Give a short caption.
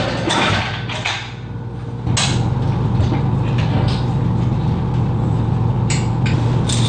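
Steel tubing of a metal storage-rack frame being handled as it is stood upright: a run of clanks and knocks with scraping and rubbing.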